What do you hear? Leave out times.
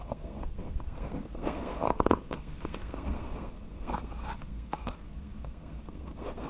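Irregular scratching and rubbing handling sounds, with small sharp clicks in between.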